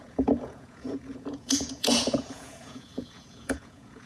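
A carbonated soda can being opened: a sharp crack of the tab about one and a half seconds in, then a louder snap with a short hiss of escaping fizz. A few lighter clicks and taps of handling come before and after.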